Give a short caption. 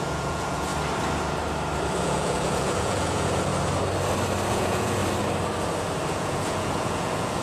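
Automatic template sewing machines running on a garment-factory floor.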